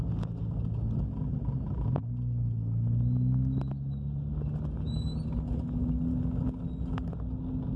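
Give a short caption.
Car engine running and tyre noise on block paving, heard from inside the cabin while driving slowly through town.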